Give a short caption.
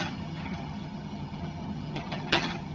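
JCB backhoe loader's diesel engine running steadily under working load as the backhoe arm and bucket move.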